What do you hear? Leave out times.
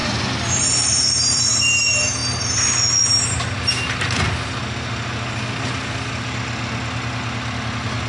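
Mack LR side-loader garbage truck running steadily with a low engine hum.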